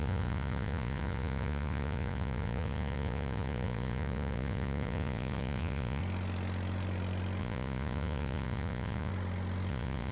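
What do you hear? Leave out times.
Tractor diesel engine running at a steady low speed.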